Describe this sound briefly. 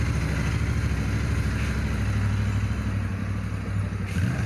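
Royal Enfield 650 parallel-twin engine running.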